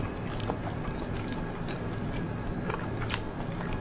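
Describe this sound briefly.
A person chewing and biting food close to a clip-on microphone, with many short mouth clicks throughout. A faint steady hum sits underneath.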